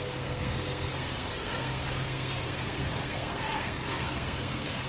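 Online plastic crusher for a thermoforming line running steadily: an even rushing noise with a low hum underneath.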